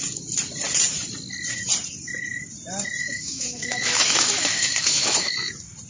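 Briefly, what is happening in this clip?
Rustling and crackling of dry leaves and twigs being handled and stepped on while gathering firewood.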